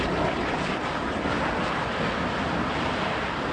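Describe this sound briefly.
Airbus A380 jet engines on final approach and landing.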